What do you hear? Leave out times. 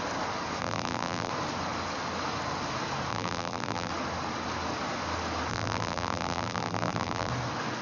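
Steady hum of distant road traffic, an even wash of noise with no changes.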